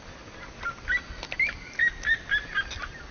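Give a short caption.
A slingshot firing a fishing arrow.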